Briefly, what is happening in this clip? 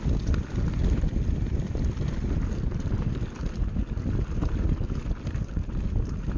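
Wind buffeting the microphone in a steady low rush, mixed with the rumble and scattered rattling clicks of an Orbea Laufey hardtail mountain bike rolling over a dry, rocky dirt trail.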